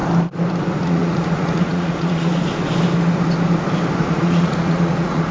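Steady low hum and an even rush of noise from a running arcade claw machine as its claw is worked, with a brief dropout about half a second in.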